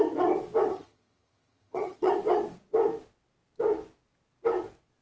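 A dog barking repeatedly: a quick run of barks, then single barks about a second apart.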